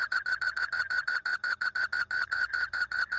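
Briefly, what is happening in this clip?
Frog calling.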